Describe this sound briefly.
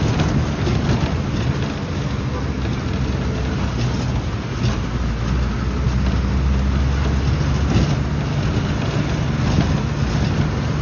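Steady engine drone and road noise of a moving motor vehicle.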